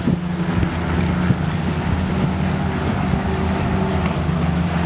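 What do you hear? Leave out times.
Steady engine drone with several even tones held at a constant pitch.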